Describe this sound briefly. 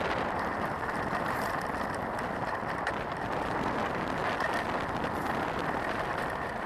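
Trek 4900 mountain bike rolling along a gravel road: a steady rushing, crunching noise of the tyres on gravel and air moving past the camera, with a few sharp knocks as the bike jolts over stones.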